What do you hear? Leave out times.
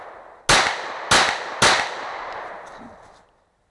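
Glock 26 subcompact 9mm pistol firing in quick strings of two to four shots, with a few single shots between them.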